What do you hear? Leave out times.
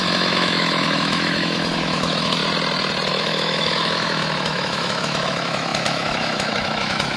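Stihl MS 660 two-stroke chainsaw running steadily.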